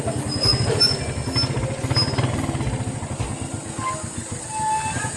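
Small single-cylinder motorcycle engine of a tricycle (motorcycle with sidecar) running at low speed with a rapid, even chug, heard from the sidecar.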